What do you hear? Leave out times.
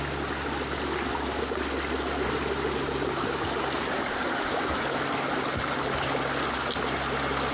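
Small woodland creek running and trickling steadily, slowly growing a little louder.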